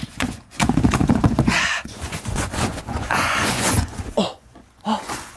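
A large cardboard box being opened: a run of sharp cardboard knocks and scraping as the lid comes off, then the rustle of the plastic air-cushion packing inside.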